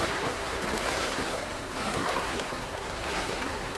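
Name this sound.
water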